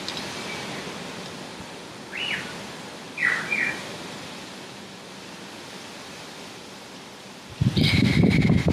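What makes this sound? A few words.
bird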